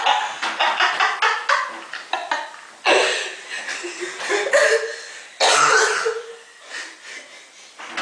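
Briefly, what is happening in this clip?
People laughing hard and breaking into coughs, in several loud fits.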